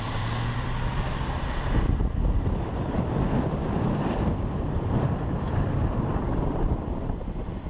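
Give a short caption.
Vehicle engine running with tyre and wind noise on a gravel road.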